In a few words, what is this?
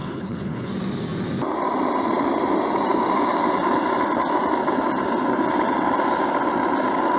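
oil burner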